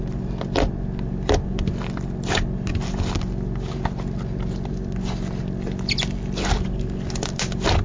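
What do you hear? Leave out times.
Thick slime being kneaded, folded and poked by hand: irregular sticky pops and crackles as it presses and pulls apart.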